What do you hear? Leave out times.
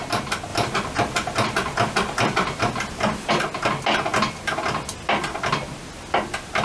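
OTC hand-pump hydraulic press being pumped to run its ram down onto a sheet-metal bending die, making a rapid, even clicking.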